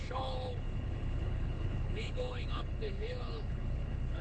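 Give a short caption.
Semi truck's diesel engine pulling hard up a hill, a steady low drone heard from inside the cab. A voice carries on over it at intervals.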